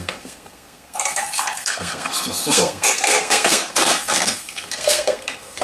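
Metal clattering and clinking of a German army (Bundeswehr) aluminium mess kit being taken apart and handled, its pot and lid knocking together. One knock at the start, then from about a second in a quick run of clinks and rattles.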